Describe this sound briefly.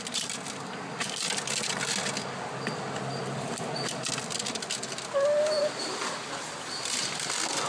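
Chickens clucking now and then in short calls, with many scattered clicks and light knocks throughout.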